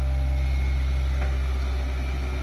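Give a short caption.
Long-reach Kobelco SK07 excavator's diesel engine running with a steady low drone that swells and eases as the hydraulics take load while the boom works. A few sharp knocks sound over it.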